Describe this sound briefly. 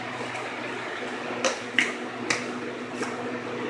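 Steady hiss and sizzle of a pot of mutton, tomatoes and spices cooking on a gas burner, over a low steady hum.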